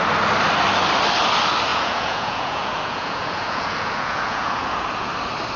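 Street traffic on wet pavement: the tyre hiss of passing cars, swelling as a vehicle goes by close about half a second in, then a steady traffic noise.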